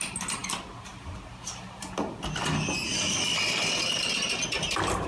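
A.B.See traction elevator answering a call at the landing, with a steady low hum throughout. A click comes about one and a half seconds in, then a scraping, rattling sound for about two seconds as the hoistway door opens onto the car's collapsible gate, and a knock near the end.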